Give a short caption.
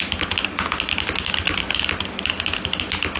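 Fast, continuous typing on a KBD67 Lite R2 mechanical keyboard with JWK Black linear switches on a polycarbonate plate.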